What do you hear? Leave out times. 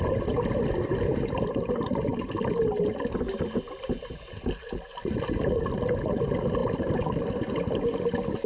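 Scuba regulator breathing recorded underwater: a steady bubbling rumble of exhaled air.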